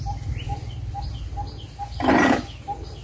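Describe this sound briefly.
Outdoor birdsong: many short, high chirps scattered throughout.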